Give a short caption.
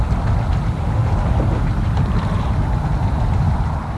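Wind rumbling on the microphone across open water, with a soft hiss of water and paddling underneath.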